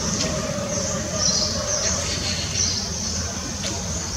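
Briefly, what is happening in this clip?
Outdoor ambience: quick runs of high-pitched chirping repeat throughout over a low, steady background rumble, with a few faint clicks.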